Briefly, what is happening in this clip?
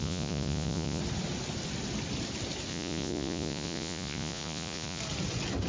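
Hail and heavy rain pelting down, an even hiss of falling ice and water.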